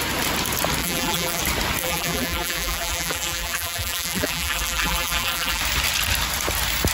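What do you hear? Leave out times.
Light rain pattering, with scattered sharp drips and ticks coming at irregular moments.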